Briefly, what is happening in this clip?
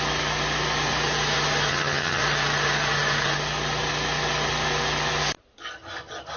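Belt grinder running with a steel knife blank pressed against the belt: a loud, steady hiss over a constant motor hum.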